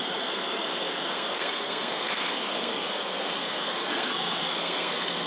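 Forest insects buzzing steadily, two high-pitched drones over a soft hiss, with a few faint clicks and short chirps. A low rumble cuts off just after the start.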